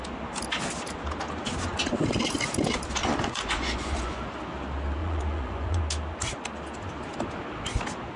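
Scattered small clicks and metallic ticks of a precision screwdriver turning and seating the screws in a ThinkPad T580's lower shell, with hand-handling noise; the loudest clicks come about two and a half seconds in, and a brief low rumble comes a little past the middle.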